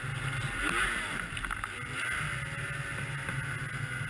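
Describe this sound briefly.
2002 Yamaha SX Viper 700 snowmobile's three-cylinder two-stroke engine running under way, its pitch rising and falling with the throttle.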